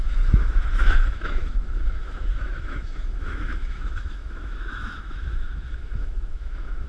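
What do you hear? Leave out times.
Snowboard sliding and scraping over packed piste snow, with wind rumbling across an action-camera microphone.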